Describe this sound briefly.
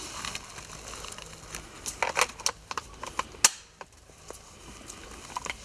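Scattered clicks and knocks of a scoped hunting rifle being handled, with rustling of clothing and dry leaves. There are small clusters of clicks.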